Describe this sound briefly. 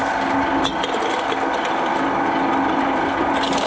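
Twin-shaft shredder running with a steady motor hum while its steel cutter discs crunch through pineapple scraps and a small plastic bottle.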